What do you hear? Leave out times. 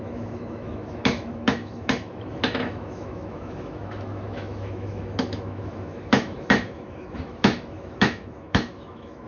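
Hand hammer striking a chisel through a rail spike on an anvil.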